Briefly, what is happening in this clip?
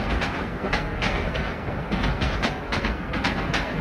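Steam train rolling past, its wheels clattering over the rail joints in an irregular run of sharp clicks.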